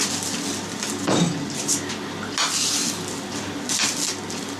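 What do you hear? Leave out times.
Plastic cling film rustling as it is pulled off the roll and spread over pieces of dough.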